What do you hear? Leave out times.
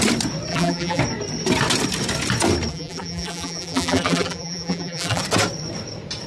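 Caged long-tailed shrikes fluttering.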